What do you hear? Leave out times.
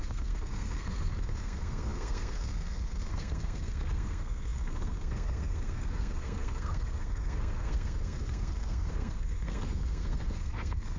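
Radon Swoop mountain bike running fast down a dirt downhill trail: tyres rolling over dirt and roots with the bike's rattle, under a heavy, steady rumble of wind on the action camera's microphone.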